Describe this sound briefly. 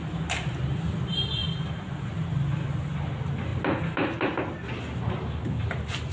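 Ceramic stair tile being set into mortar by hand: scattered clicks and taps of tile handling.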